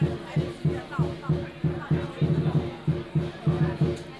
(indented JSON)
{
  "title": "拱天宮, 苗栗縣通霄鎮 - In the square of the temple",
  "date": "2017-03-09 10:30:00",
  "description": "In the square of the temple",
  "latitude": "24.57",
  "longitude": "120.71",
  "altitude": "6",
  "timezone": "Asia/Taipei"
}